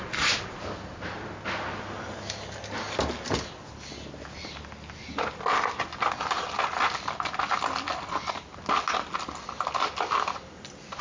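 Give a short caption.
Hands handling electrical wires and small parts at a workbench.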